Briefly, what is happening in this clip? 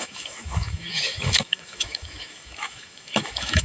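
Footsteps crunching and thudding on stony mountain grass, faint.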